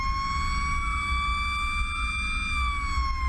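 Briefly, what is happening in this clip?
Seagrave fire engine's siren wailing.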